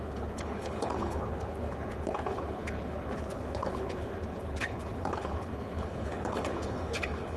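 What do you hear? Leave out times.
Tennis rally.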